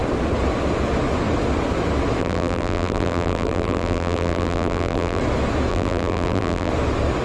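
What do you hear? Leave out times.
Steady cockpit noise of a HondaJet business jet in flight: rushing airflow over the cockpit and the hum of its turbofan engines, with a deep rumble underneath and no change in level.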